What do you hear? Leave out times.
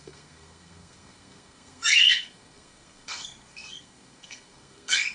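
Cockatiels chirping.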